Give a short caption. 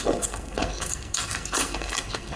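A man slurping and chewing a forkful of Schezwan chicken noodles close to the microphone, with irregular wet mouth clicks and smacks throughout.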